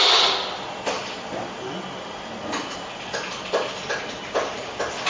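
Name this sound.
knock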